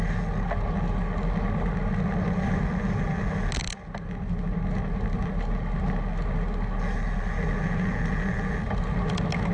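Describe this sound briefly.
Wind buffeting an action camera's microphone on a road bicycle at race speed, with steady tyre and drivetrain noise and a few light clicks.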